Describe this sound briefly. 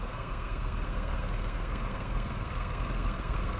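Royal Enfield motorcycle engine running steadily, with a heavy low rumble.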